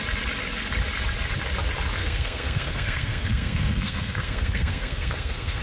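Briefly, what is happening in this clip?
Wind rumbling on the microphone over a faint steady hiss.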